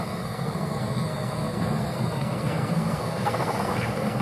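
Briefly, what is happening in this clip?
A hand-pushed railway turntable carrying a 15-inch-gauge steam locomotive, rumbling steadily as it turns.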